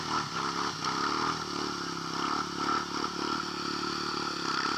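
Honda Rancher 420 ATV's single-cylinder four-stroke engine, fitted with an HMF aftermarket exhaust, revving up and down under load as the quad churns through a mud hole.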